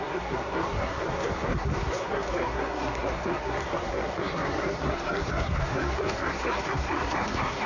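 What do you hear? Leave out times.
G-scale model trains running on garden track.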